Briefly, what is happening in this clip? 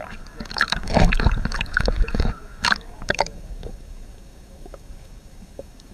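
Water sloshing and splashing against a waterproof action-camera housing held just under the sea surface: a muffled hiss with small ticks.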